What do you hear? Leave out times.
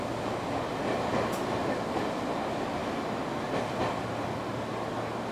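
Electric commuter train running close by on the adjacent track: a loud, steady rumble.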